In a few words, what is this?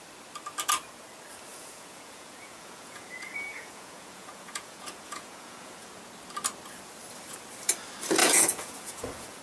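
hand file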